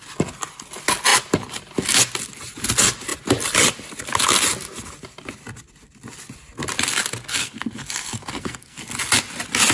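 A cardboard mailer being torn open by hand: irregular ripping and crinkling of kraft paper and corrugated cardboard wrap, with a brief pause a little past halfway.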